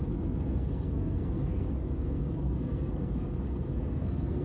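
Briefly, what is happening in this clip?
Steady in-flight drone inside the cabin of an Airbus A320neo, the deep rumble of its Pratt & Whitney PW1100G geared turbofan engines and the rushing airflow heard from a window seat by the wing, with a faint steady whine above it.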